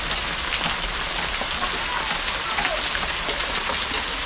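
Steady rain falling, with many individual drops striking close by.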